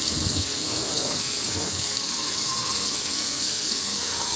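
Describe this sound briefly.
Water from a garden hose spray nozzle hitting the metal lid and front panel of a gas grill: a steady hiss of spray spattering and running off.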